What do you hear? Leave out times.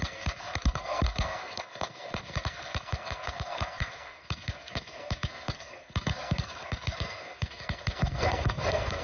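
Ground fireworks crackling: a dense, irregular stream of sharp pops from crackling stars thrown up by a row of burning fountains. At times a low rumble runs under the pops.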